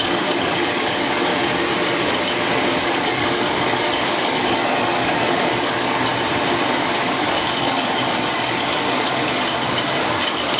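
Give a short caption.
Logan metal lathe running steadily with its automatic feed engaged, an end mill in the spindle collet milling a metal block on the compound.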